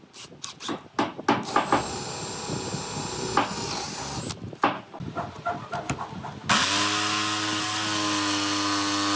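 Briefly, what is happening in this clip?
Electric drill boring a starter hole into a pine board, running in short, broken bursts with quick spin-ups.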